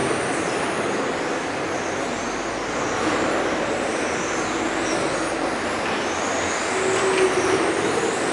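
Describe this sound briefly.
Several 1/10-scale electric RC touring cars racing on carpet: high motor whines rise and fall as the cars speed up and slow for corners, over steady tyre noise.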